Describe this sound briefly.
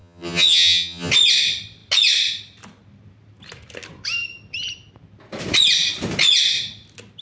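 Caged aviary birds giving short, high chirping calls, mostly in clusters of two or three with pauses between and scattered single chirps.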